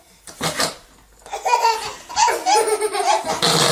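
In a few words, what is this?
baby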